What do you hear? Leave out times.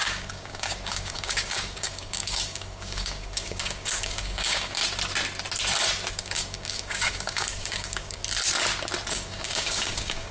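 Foil trading-card pack wrappers crinkling and ripping as they are torn open by hand.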